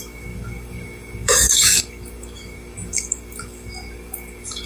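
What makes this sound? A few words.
spoon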